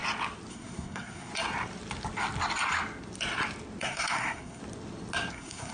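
A metal spoon stirring a thick yogurt-and-spice marinade in a glass bowl: irregular scraping strokes with several sharp clicks of the spoon against the glass.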